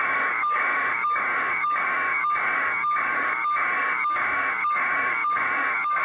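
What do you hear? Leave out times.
A steady harsh buzzing noise on a news livestream's audio feed.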